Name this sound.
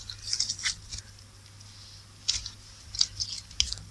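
slime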